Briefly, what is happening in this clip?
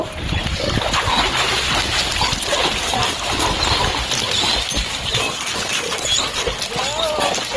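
Several dogs barking and splashing while swimming in a pool.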